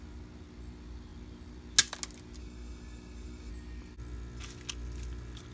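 Handling noise from a small plastic aquarium sponge filter: one sharp click about one and a half seconds in and a few fainter clicks later, over a steady low hum.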